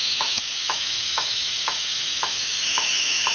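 Electric pressure cooker letting off its steam through the release valve after cooking: a steady hiss with a light tick about twice a second.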